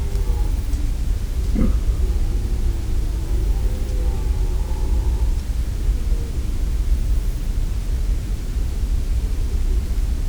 Opatje selo - Lokvica, 5291 Miren, Slovenia - Elk rut
Elk rutting. Lom Uši Pro, AB stereo array 50cm apart.
Slovenija, 4 September 2020